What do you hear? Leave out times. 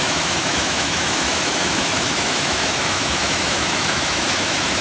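Steady rush of a small waterfall plunging into a pool.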